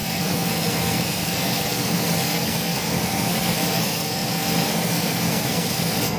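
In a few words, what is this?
spray gun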